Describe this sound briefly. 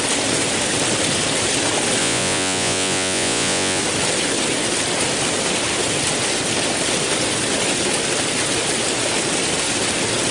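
Running water rushing steadily, an even hiss with no breaks or changes.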